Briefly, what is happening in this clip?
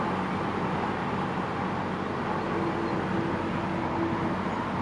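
Engine running steadily at constant speed.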